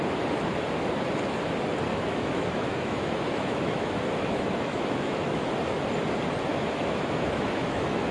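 Steady rushing of a flowing river's current, an even hiss with no distinct events.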